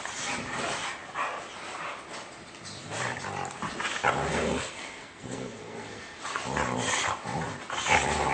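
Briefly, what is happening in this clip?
Two boxer dogs play-fighting, mouth-wrestling with a long, irregular run of low growls and grumbles. The growling is play, not aggression.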